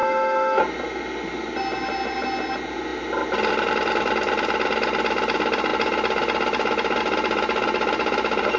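Replacement hard drive in a Total Peripherals external SCSI enclosure starting up and working toward operating speed, a drive with a very unusual sound. A whine of several steady tones cuts off with a click about a second in. From about three and a half seconds it gives a louder, rapid ticking buzz with several tones, which drops away just before the end.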